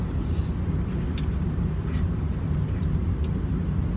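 Passenger train running, heard from inside the carriage: a steady low rumble, with a few light clicks.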